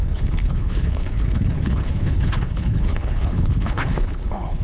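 Wind buffeting the helmet camera's microphone as a downhill mountain bike runs fast over rocky dirt singletrack, under a steady rattle of clicks and knocks from the bike and its tyres on the stones.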